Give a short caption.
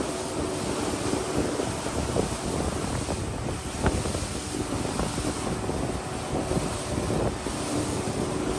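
Small boat under way: a steady engine drone under water rushing past the hull, with wind buffeting the microphone.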